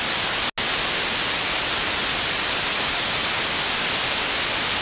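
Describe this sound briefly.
Television static: the steady hiss of a no-signal channel, strongest in the high end.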